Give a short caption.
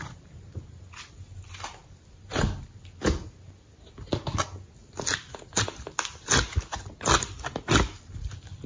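Slime being squeezed, stretched and pulled out of a silicone ice-cube tray by hand, giving irregular sticky clicks and crackles.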